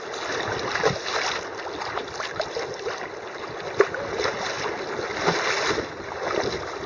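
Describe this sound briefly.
Sea kayak under paddle: the blades dip and splash into the sea in a steady rhythm of strokes, with water washing along the hull.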